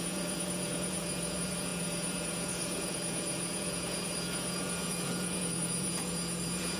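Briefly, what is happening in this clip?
Steady running hum of a fibre cement board grooving and slot milling line, its roller conveyors and motors, with a faint high-pitched whine.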